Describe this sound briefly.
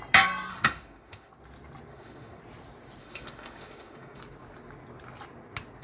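Vegetable sauce boiling in a stainless-steel pot with a steady low bubbling, as fried meatballs are pushed off a metal plate into it with a metal spatula.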